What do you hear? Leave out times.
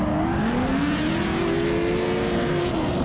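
Drift car engine revving up and falling back again and again, with tyres squealing and skidding throughout.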